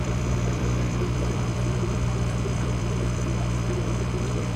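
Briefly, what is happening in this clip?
Steady low electrical hum of running aquarium equipment.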